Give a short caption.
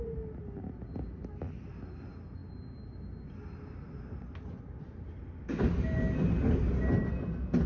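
Kintetsu 1252-series electric train running and slowing.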